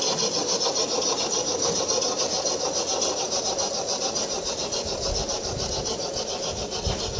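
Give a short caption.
Sound system of a G-scale Bachmann Spectrum 2-6-6-2 Mallet model steam locomotive giving rapid, steady chuffs as the train runs, slowly fading as it moves away.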